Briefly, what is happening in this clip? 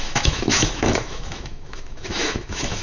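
A taped cardboard shipping case being torn open by hand: a run of irregular tearing, rustling and scraping of cardboard and tape, with a few sharp knocks as the boxes inside are handled.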